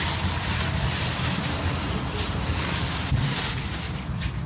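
Plastic bag crinkling and rustling as the used oil filter is drawn out of the engine bay wrapped inside it. A single short low thump comes about three seconds in.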